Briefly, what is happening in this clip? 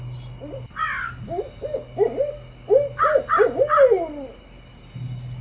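Bird calls in a loop: clusters of three or four falling, caw-like calls with a quick high trill.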